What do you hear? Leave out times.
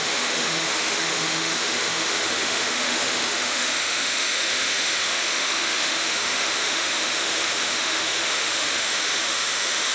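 Dornier 328 airliner's engines running steadily as the aircraft taxis and turns on the apron: a constant, even engine noise with a hiss and a faint low hum that holds at one level.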